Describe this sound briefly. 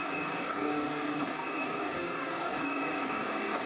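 Ultimaker 3D printer printing, its stepper motors whining in steady tones that jump to new pitches as the print head changes moves.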